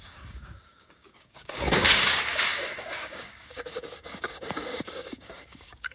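Feral boar at a welded-wire trap panel: a loud sudden burst of noise about two seconds in, then a scatter of short knocks and rattles from the wire as the hog pushes against it.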